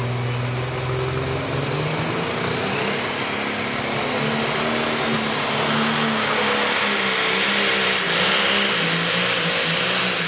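Heavily modified turbocharged pulling tractor engine running hard under full load as it drags the weight sled. Its pitch wavers through the pull, and a high turbo whine climbs steadily from about two and a half seconds in, then drops away near the end.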